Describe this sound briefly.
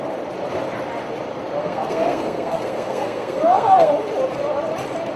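Indistinct chatter of a group of people working, with scattered sharp knocks and clicks as shrink-wrapped packs of plastic water bottles are handled in and out of a pickup truck's bed.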